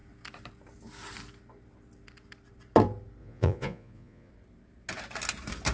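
Dried dextrose powder being scooped off a foil-lined sheet and poured through a plastic funnel into a glass jar. Scattered light clicks and two sharper knocks about two and a half and three seconds in, then a run of rustling, scraping noise from about four and a half seconds in.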